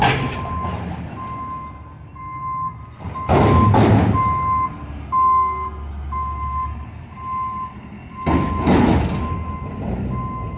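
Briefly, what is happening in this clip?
Garbage truck working in the street, its backup alarm beeping steadily over and over.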